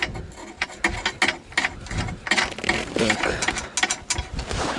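Wrench working a bolt on the sled's steel frame: a quick, uneven run of metallic clicks and scrapes.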